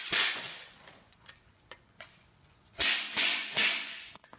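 Dead blow hammer striking a wood block pressed on a dented aluminum Sherman trap panel, pounding the dents flat. Two sharp blows at the start, a lull with a few light taps, then a run of three blows about three seconds in and one more near the end, each dying away quickly.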